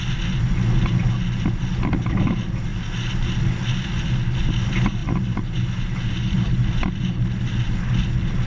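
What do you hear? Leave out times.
A vehicle driving along a gravel dirt road: a steady engine drone under tyre noise, with frequent small clicks and rattles from the gravel.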